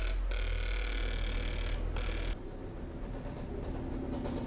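Electric arc welding on a cracked Yamaha RXZ motorcycle crankcase: the arc's loud, steady crackling hiss over a low hum, broken once briefly, cuts off suddenly about halfway through. A quieter steady hum carries on after it.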